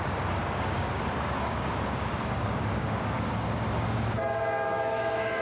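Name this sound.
train horn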